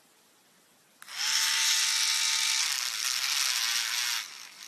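Small handheld electric rotary tool running: its motor whines up to speed about a second in, runs steadily for about three seconds, then winds down with a falling pitch. It is being used to polish a model locomotive's wheels with Pikal compound.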